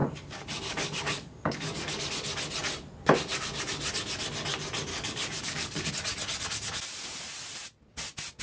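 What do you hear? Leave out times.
Sandpaper rubbed by hand over a wooden knife handle in rapid back-and-forth strokes, in several bursts with short pauses.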